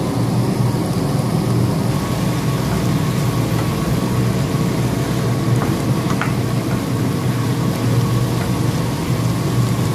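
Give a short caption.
A steady low mechanical hum with an even rushing noise under it, as cabbage is stir-fried in a pan with a wooden spatula.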